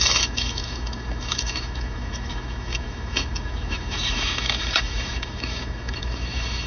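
Close-up chewing of crispy battered fried shrimp, with short bursts of crunching every couple of seconds over a steady low hum. One sharp click about four and a half seconds in stands out as the loudest sound.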